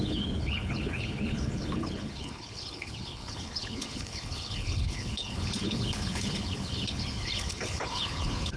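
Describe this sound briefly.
Outdoor farmyard background.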